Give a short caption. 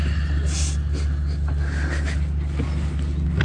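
Bass boat's motor humming steadily, with scattered light clicks and knocks of handling on the boat.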